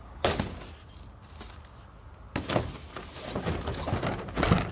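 Cardboard-wrapped roll of white plastic sign sheet springing open once its wrapping is slit: a sudden crack of cardboard about half a second in, then, about two and a half seconds in, the roll bursts loose with a long rush of rustling cardboard and sheet slapping and scraping on gravel, loudest near the end. The roll is under tension and pops open when cut.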